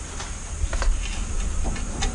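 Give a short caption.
A car wheel with a bad wheel bearing being turned by hand on a lift, giving a low rumble with faint scattered ticks.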